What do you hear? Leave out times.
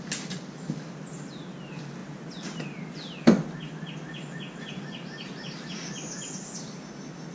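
Birds singing: high whistled notes, some sliding downward.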